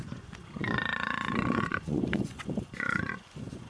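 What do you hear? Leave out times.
Pigs grunting.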